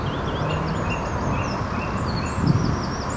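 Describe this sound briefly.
Small birds singing in quick, varied high chirps and a short trill over steady outdoor background noise.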